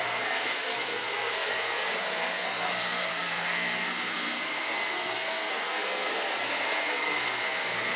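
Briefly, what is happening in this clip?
Dyson Big Ball Animal vacuum cleaner running steadily while it is pushed over a rug: a constant rush of air with a high motor whine.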